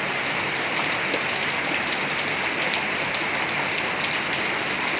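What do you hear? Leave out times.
Heavy rain falling steadily: a dense, even hiss sprinkled with the ticks of individual drops.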